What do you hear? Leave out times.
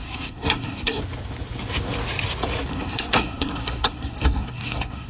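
Scattered clicks and taps of plastic and metal parts as a microwave's replacement control circuit board is fitted and pressed into its plastic panel housing by hand, with a few sharper clicks standing out.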